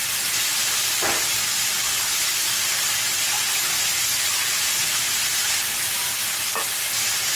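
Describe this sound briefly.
Chicken pieces sizzling steadily in hot oil in a stainless steel pan as they brown.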